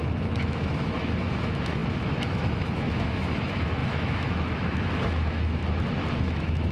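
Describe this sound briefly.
Steady running noise inside an N700-series Shinkansen motor car moving between stations: an even, loud low rumble of wheels, traction motors and air on the body, with a faint steady high tone above it.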